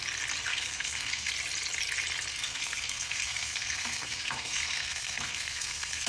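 Frozen mutton koftas sizzling steadily as they shallow-fry in hot oil in a nonstick frying pan. A metal spoon turning them clicks against the pan several times in the second half.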